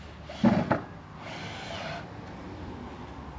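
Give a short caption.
Work knocks on a building site.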